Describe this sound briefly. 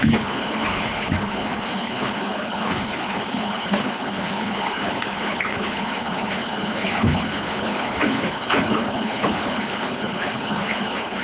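Water running steadily into a bathtub, with soft splashes now and then as sneakers shift in the foamy water.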